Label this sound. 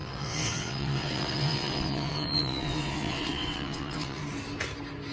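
vehicle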